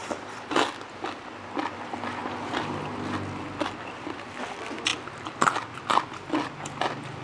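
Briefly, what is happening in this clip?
Close-miked eating sounds: wet chewing and smacking with a steady run of sharp mouth clicks, and brief slurps as rice noodles are sucked in, from someone eating spicy papaya salad with fermented rice noodles and seafood.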